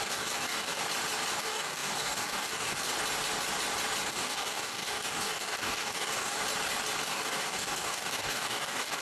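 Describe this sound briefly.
Wilesco D141 toy steam engine driving a tin workshop through line shafts and belts: a steady, rapid clatter of the working tin figures, pulleys and belts, sounding like a busy workshop.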